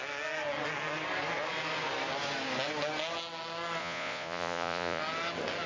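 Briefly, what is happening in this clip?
Several small racing motorcycles running hard past the spectators, their engines revving up and dropping back again and again with each gear change, the rising and falling engine notes overlapping as bikes pass.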